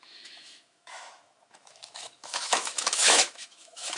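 Cardboard backing of a toy car's blister card being torn open by hand: a few faint rustles, then a loud rip about two and a half seconds in.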